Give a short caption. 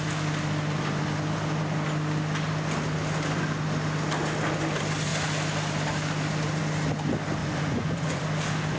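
Komatsu PC 490-11 HRD high-reach demolition excavator working: its diesel engine runs with a steady low drone under the crunching and clattering of concrete and masonry being broken off the building, with several short, louder crunches along the way.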